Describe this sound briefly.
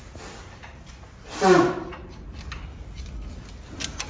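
Scattered light clicks, knocks and rattles of small steel bracket pieces and hand tools being picked up, set down and fitted in a bench vise.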